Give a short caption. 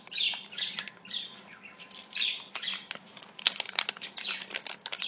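Sheet of scrap paper rustling and crinkling in short, irregular bursts as it is folded by hand along its creases during origami.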